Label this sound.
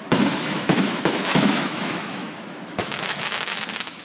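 fireworks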